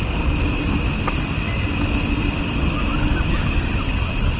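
Steady low rumble of distant city traffic, with a constant high-pitched hum over it throughout.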